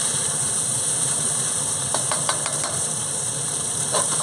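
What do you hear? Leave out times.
Chicken thigh pieces sizzling steadily in a hot wok as they are stir-fried through, a metal spatula scraping and clicking against the pan.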